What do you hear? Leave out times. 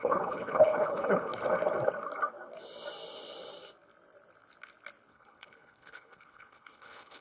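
Scuba diver breathing through a regulator underwater.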